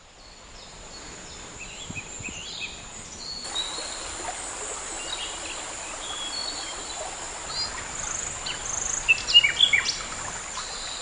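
Forest ambience fading in: a steady high insect drone, louder from about three and a half seconds in, with scattered bird chirps and calls and a quick run of louder chirps near nine and a half seconds in.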